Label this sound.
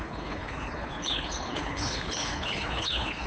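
birds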